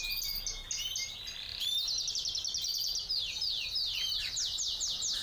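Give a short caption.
Canaries singing: long runs of fast, high repeated trills, one run after another with short breaks.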